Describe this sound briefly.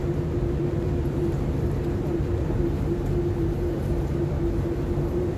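Ship's engine under way, a loud steady drone with a constant hum, heard from the stern deck of the KM Sabuk Nusantara 101, with a rumble of wind and wake beneath it.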